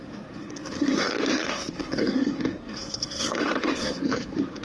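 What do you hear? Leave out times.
Hard ice being bitten and chewed, heard close to the mouth: a dense, irregular run of sharp crunches with a few brief pauses.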